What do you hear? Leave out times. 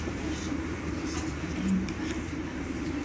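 Irizar ie tram electric bus standing at a stop, humming steadily and low.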